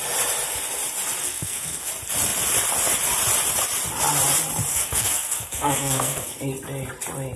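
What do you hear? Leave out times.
Rustling and crinkling of packaging and a plastic bag close to a phone microphone, with scattered knocks as things are handled.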